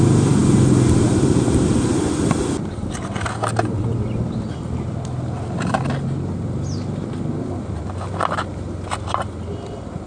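A steady hiss from a large aluminium pot steaming on a wood fire. About two and a half seconds in it gives way to a few sharp metallic clinks and scrapes of a steel spoon against an aluminium steamer plate as steamed vadas are lifted out. The two clinks near the end are the loudest.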